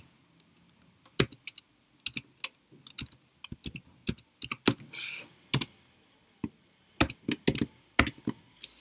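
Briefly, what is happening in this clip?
Computer keyboard being typed on, single keystrokes clicking at an irregular pace with short pauses between runs of keys.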